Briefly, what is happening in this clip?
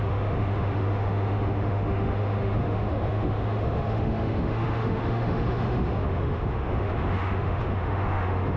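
Vehicle engine running while driving, over steady road noise.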